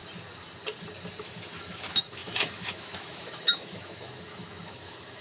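A few scattered light metallic clicks and knocks as tools and gearbox parts are picked up and set down, over a low steady background hum.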